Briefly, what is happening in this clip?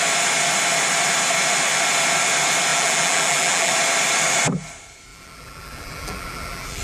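Electric heat gun running with a steady fan whine, shrinking heat-shrink tubing over a wire.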